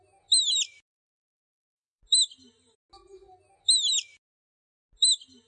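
Otter calls: high-pitched chirps about every second and a half, a short chirp alternating with a longer call that falls in pitch.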